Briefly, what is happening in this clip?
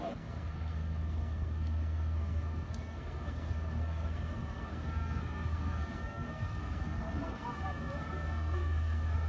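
City ambience.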